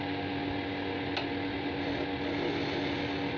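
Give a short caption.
Wood lathe motor humming steadily while a hand-held turning tool cuts a spinning cylinder of wood, a continuous scraping rasp of shavings being peeled off.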